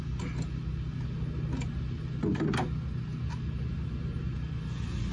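Light clicks and clunks of a car battery and its fittings being put back in an engine bay, with two louder knocks close together about two and a half seconds in, over a steady low hum.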